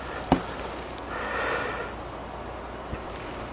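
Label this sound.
model train car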